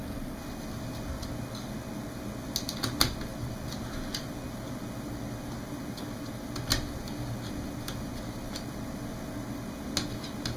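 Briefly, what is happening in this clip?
Screwdriver tightening screws into the metal chassis of an opened LCD monitor.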